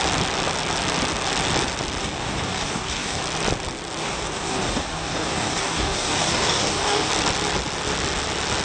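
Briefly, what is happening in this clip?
Motorcycle engine running at riding speed under steady wind and road noise on the helmet or bike microphone.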